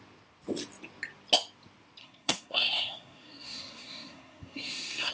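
A man coughing, clearing his throat and breathing hard in short bursts as he forces down a fried insect grub, with a couple of sharp clicks in between.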